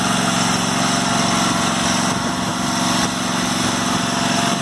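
Husqvarna riding lawn mower's engine running steadily as the mower drives along.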